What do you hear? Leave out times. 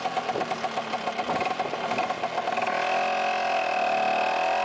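Vespa PX scooter's two-stroke single-cylinder engine running under way.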